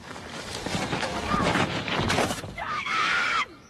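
Horse's hooves knocking and scrabbling as it rears and falls over backwards, then a high, shrill cry about three seconds in. The cry cuts off suddenly.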